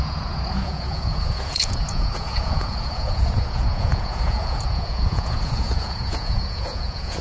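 Steady high-pitched chorus of night insects such as crickets, with a low rumble of wind and handling on the microphone. A single sharp click, the loudest sound, comes a little over a second in.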